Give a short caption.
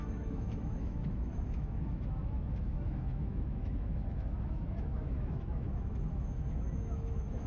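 Street ambience of a busy boulevard: steady traffic rumble with passers-by talking nearby.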